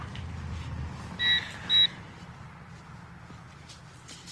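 Handheld metal-detecting pinpointer beeping twice, short high beeps about half a second apart, as it is probed through the dug soil and picks up a buried metal target.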